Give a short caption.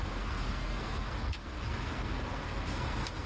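Steady loud rumble of wind buffeting the camera's microphone, with a few sharp clicks from the fish and boat being handled.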